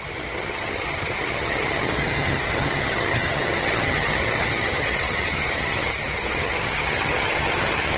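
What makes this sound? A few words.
waterfall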